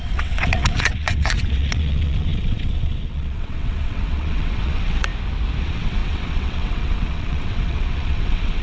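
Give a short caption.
Wind buffeting a camera microphone on a paraglider in flight: a steady low rumble.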